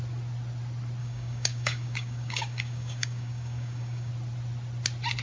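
Button of a handheld laser pointer clicking, singly and in short quick runs, over a steady low hum.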